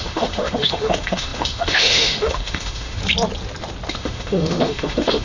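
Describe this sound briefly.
Flock of hens and roosters clucking softly while pecking at feed, with many sharp taps of beaks on the wet concrete.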